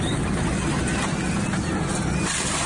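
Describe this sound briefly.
Double-shaft shredder running under load, its toothed steel rotors crunching and tearing apart a plastic computer keyboard over a steady motor hum.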